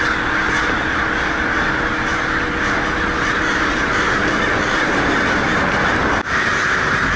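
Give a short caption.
A large flock of American crows cawing, a dense, continuous chorus of many overlapping calls.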